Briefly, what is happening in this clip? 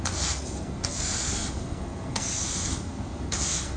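Push broom bristles sweeping loose oil-absorbent granules back and forth across a concrete floor, soaking up used motor oil.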